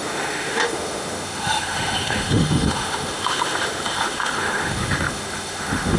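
Hot water poured from a small camping kettle into a stainless steel mug, faint gurgling and splashing, with a single metal click about half a second in.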